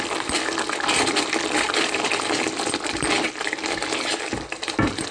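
Thick curry gravy simmering in a pan, popping and bubbling in many small clicks, while a wooden spatula stirs it and now and then knocks against the pan.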